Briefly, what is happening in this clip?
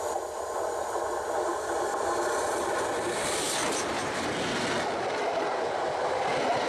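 Pt47 steam locomotive hauling a train, approaching and growing steadily louder.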